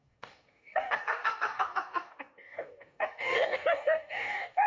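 A woman laughing hard: a short tap about half a second in, then a quick run of ha-ha-ha, then more laughter that rises and falls in pitch.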